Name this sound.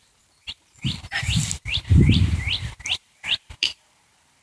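bird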